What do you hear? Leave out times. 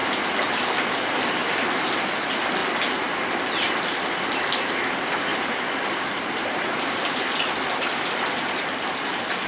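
Steady rain falling.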